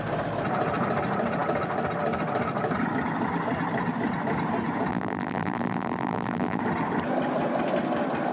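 Engine of a Kuli, a small Hungarian narrow-gauge diesel locomotive built for brick works, running steadily.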